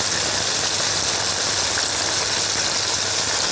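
Flour-coated chicken pieces deep-frying in vegetable oil kept at about 150 °C: a steady sizzling hiss with faint scattered crackles.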